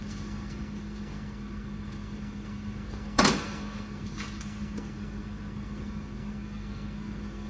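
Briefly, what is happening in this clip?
Metal clinks and knocks as a parting-off tool is set and clamped in a lathe's four-way tool post: a few sharp clanks.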